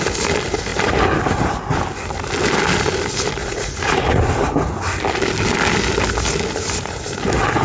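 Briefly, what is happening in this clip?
Lumps of wet grey dirt crumbling and crunching as hands squeeze them in a bucket of water, gritty pieces pattering back into the mass.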